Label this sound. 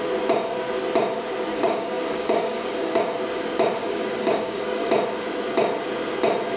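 UV disinfection robot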